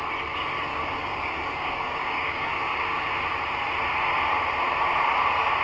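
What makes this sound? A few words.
radio static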